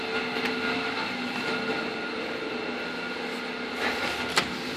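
Steady machinery hum in a meat plant's smokehouse: several constant tones over a low drone, with a single sharp click about four and a half seconds in.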